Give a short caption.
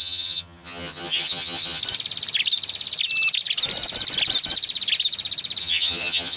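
Bird-lure recording of the prenjak kepala merah, a small songbird.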